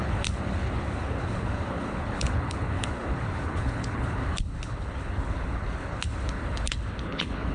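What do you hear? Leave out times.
Wood fire burning in a metal fire bowl, crackling with irregular sharp pops over a steady low rumble.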